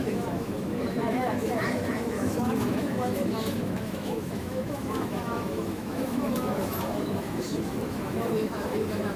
london stansted, gate
recorded july 19, 2008.